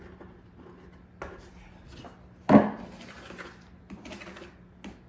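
Short pieces of hardwood flooring being handled on the floor: a few light wooden knocks and scrapes, with one louder knock about two and a half seconds in.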